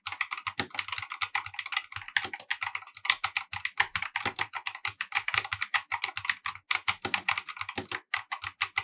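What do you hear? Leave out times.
Continuous fast typing on a Corsair K70 RGB TKL OPX tenkeyless gaming keyboard with linear optical (OPX) switches: a dense, rapid clatter of keystrokes with a few brief pauses.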